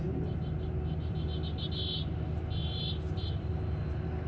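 Inside an Olectra K9 electric bus on the move: a steady low rumble of road and drive noise fills the cabin. From about half a second to three and a half seconds in, a rapid run of high-pitched chirps sounds over it, loudest about two seconds in.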